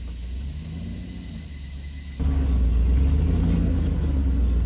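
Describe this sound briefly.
Land Rover Discovery 1's V8 engine working hard as it crawls over wet rock.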